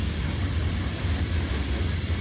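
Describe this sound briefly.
CSX freight train's loaded gondola cars rolling steadily along directly below, a continuous deep rumble of wheels on rail with a hiss over it.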